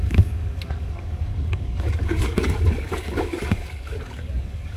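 Water being poured out and splashing, with a steady low rumble of wind on the microphone.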